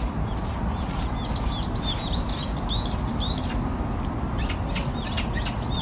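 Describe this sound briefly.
Small birds chirping: many short, high calls in quick runs scattered throughout, over a steady low background noise.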